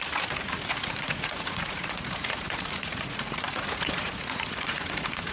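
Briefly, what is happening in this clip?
Wood fire of burning logs crackling steadily: a dense run of small sharp pops and snaps over a steady hiss.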